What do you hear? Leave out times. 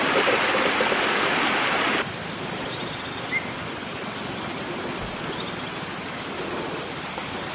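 Forest ambience with no elephant sound.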